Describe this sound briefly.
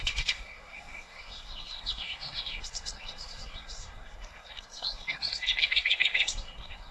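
Several songbirds singing and chirping together.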